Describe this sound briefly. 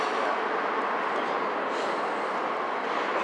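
Steady, even outdoor background rush with no distinct events, typical of city traffic and ambient noise.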